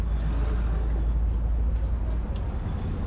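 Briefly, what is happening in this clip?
Busy city street ambience: a steady low rumble of road traffic under the chatter of passing pedestrians.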